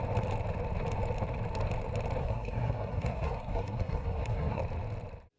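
Gravel bike descending fast over washboard corrugations and loose gravel, with the tyres crunching and the bike and its camera mount rattling continuously over a low rumble. The sound cuts off suddenly near the end.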